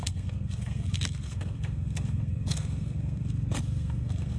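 ATV engine running steadily at low revs, with scattered sharp cracks and scrapes of twigs and branches breaking against the machine as it pushes through brush.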